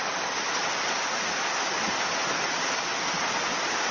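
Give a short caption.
Torrential rain falling steadily, an even, unbroken hiss.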